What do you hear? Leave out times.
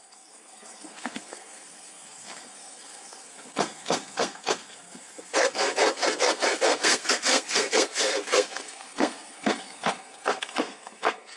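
Hammer striking weathered wooden planks in short runs of sharp blows.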